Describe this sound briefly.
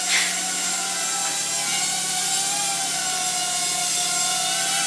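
Hubsan H107D X4 mini quadcopter's four coreless motors and propellers whining steadily in flight, the pitch wavering up and down as the throttle changes.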